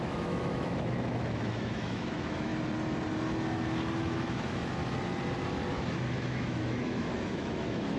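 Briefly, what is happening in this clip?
Off-road buggy's engine running hard on a dirt track, its pitch rising and falling as the driver accelerates and eases off.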